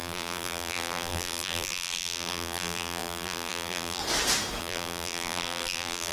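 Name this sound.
chewing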